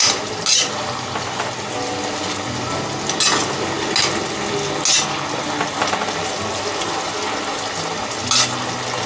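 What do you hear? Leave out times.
Metal ladle stirring cabbage manchurian balls through thick boiling gravy in a kadai, knocking against the pan in irregular sharp clinks, over a steady bubbling hiss from the gravy.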